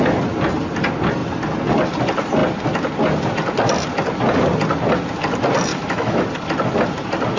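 Mechanical forging hammer striking a red-hot steel hammer-head blank in its die: a rapid, irregular run of heavy metal blows over a dense, rumbling clatter.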